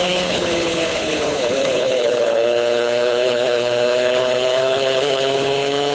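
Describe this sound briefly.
Race kart engine heard onboard at speed.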